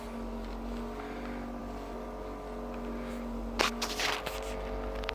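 Vibrating foam roller's motor running with a steady hum while it is rolled under a foot, with a few light knocks about four seconds in. The hum cuts off suddenly just before the end.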